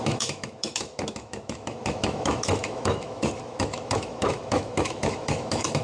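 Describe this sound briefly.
Metal utensil repeatedly striking and chipping at a frozen block of ice.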